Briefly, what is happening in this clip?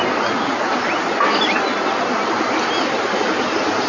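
Steady outdoor hiss of open-air lakeside ambience.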